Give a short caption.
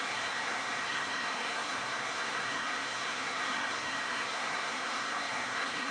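Steady whirring hiss with a few faint steady tones in it, like a fan or other appliance running.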